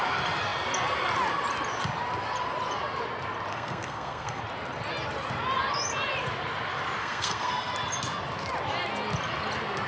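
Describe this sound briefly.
Steady din of many overlapping voices from players and spectators during a volleyball rally, with scattered sharp thumps of volleyballs being hit and bouncing.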